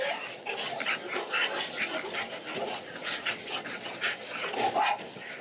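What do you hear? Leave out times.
Dogs barking, yipping and whimpering over and over.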